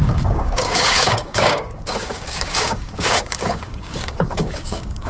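Irregular scrapes, rustles and knocks of a sheepshead being handled and pressed onto a plastic measuring ruler on a fibreglass skiff deck.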